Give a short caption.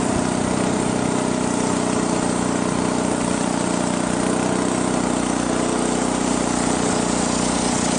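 Small engine of a narrow wooden river boat running steadily at cruising speed.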